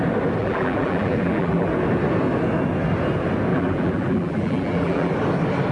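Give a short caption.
McDonnell Douglas MD-11 airliner's three jet engines at takeoff power as it climbs out just after liftoff: a steady, dense jet noise.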